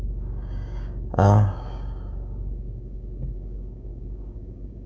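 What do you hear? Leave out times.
A man's deep sigh: a breath drawn in.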